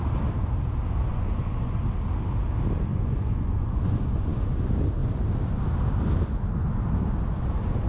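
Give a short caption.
A car driving: steady low road and tyre rumble mixed with wind rushing over the microphone.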